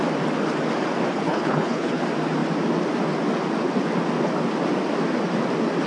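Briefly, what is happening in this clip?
Mountain stream rushing steadily, an even wash of flowing water.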